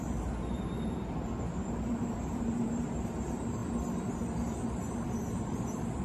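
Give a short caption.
N700-series Shinkansen train running through the station on a tight curve.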